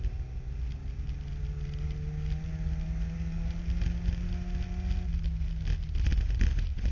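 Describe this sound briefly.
Race car engine heard from inside its cabin under hard acceleration, its pitch climbing, holding and dropping again as it runs up through the gears, over a steady low rumble.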